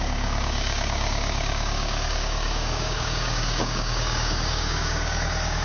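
Renault Master van's engine running as the van creeps up close and stops, its low hum steady and changing note about halfway through as it settles to idle.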